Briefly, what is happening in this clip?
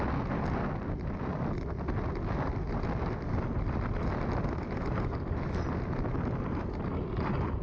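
Steady wind rush and buffeting on the microphone of a camera riding on a moving bicycle, with the bike's tyres running on the paved trail underneath.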